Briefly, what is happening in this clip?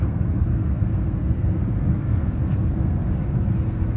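Steady cabin noise of a Boeing 787-9 in flight, heard from a seat inside the cabin: an even low rumble of airflow and engines with no change in pitch or level.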